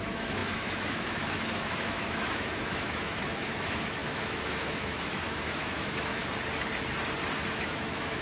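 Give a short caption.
Horizontal hydraulic waste-paper baling press running.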